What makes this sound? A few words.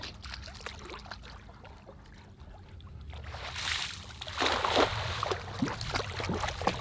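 water splashing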